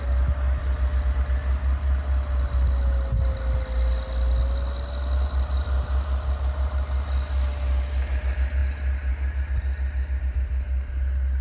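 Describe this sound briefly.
A distant tractor engine running steadily, with a faint whine that wavers slightly in pitch. Wind rumbles on the microphone throughout and is the loudest sound.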